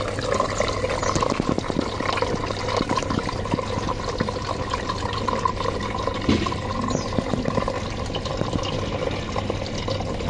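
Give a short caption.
Water running and trickling steadily, a continuous flow with many small splashes.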